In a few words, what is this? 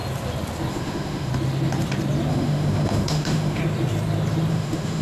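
room tone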